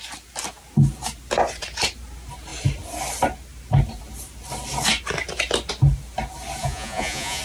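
Cards and paper being handled and sorted: scattered light taps and knocks with soft rustling between them, the sharpest about a second in and about four seconds in.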